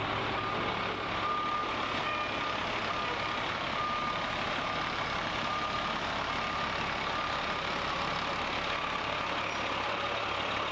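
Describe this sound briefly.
Pierce aerial ladder fire truck backing up: its diesel engine running steadily under the repeated beeping of its reverse alarm.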